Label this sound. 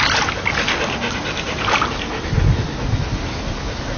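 dog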